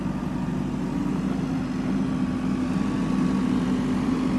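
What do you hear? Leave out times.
JCB backhoe loader's diesel engine running steadily at a constant speed.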